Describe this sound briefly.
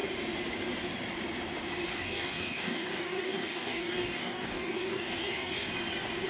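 ICE high-speed train approaching and passing at speed.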